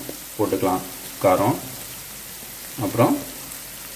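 Onion-tomato masala frying in oil in a non-stick pan: a soft, steady sizzle, with three short bursts of a person's voice over it.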